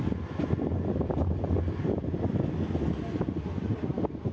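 Mumbai suburban electric local train running along the track, heard from its open doorway: a steady low rumble from the coach with many quick rattles and clicks from the wheels and body.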